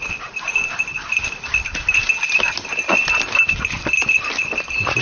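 Footsteps and rustling through dry leaves and twigs on a forest floor, irregular crunches and snaps, with a steady high tone behind them.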